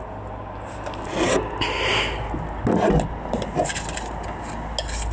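Metal spoons scraping chocolate batter around a ceramic mixing bowl and tapping on a metal muffin tin, with one sharp knock about two and a half seconds in and a few small clicks after it.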